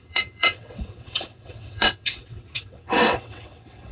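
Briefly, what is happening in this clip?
Nasal breathing and chewing while eating a chicken nugget, with three sharp clinks of a metal fork against a plate.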